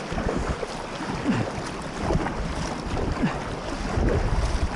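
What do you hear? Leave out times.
Sea water sloshing and splashing against a kayak's hull and paddle as it is paddled along, with irregular gusts of wind rumbling on the microphone.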